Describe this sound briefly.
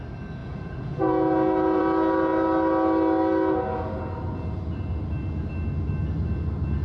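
A BNSF freight locomotive's air horn sounds the grade-crossing signal, long, long, short, long.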